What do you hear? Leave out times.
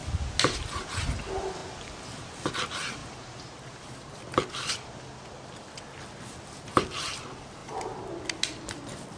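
A long slicing knife cutting through smoked brisket, with scattered sharp clicks and taps from the knife and metal tongs against a plastic cutting board.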